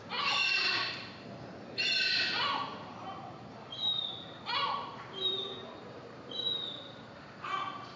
Les Sables-d'Olonne, France - Seagulls nest on the church
Ici les goelands ont élu domicile sur l'église.
Prise de son depuis la rue, quelques passants.
There was some seagulls nest above the church, recorded by the street, some peoples.
/zoom h4n intern xy mic
20 June, 17:12